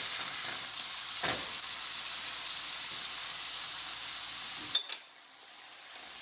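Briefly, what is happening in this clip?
Ground beef sizzling in a stainless steel pot with bacon fat, onion and tomato.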